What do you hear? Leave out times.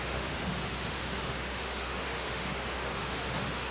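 Heavy rain falling steadily.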